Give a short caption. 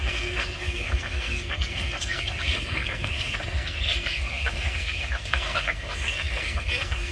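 Wild birds calling and chirping.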